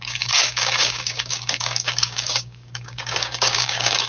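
A small plastic bag crinkling as it is handled and opened, with a strand of faceted beads clicking against each other; the crackling pauses briefly just before three seconds in.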